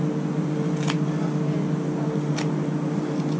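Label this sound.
knife carving wood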